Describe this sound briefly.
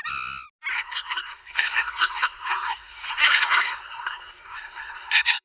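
Domestic waterfowl calling: a run of short falling calls.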